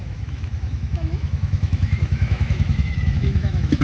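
Low engine-like rumble made of fast, even pulses, growing louder toward the end: a small motor running.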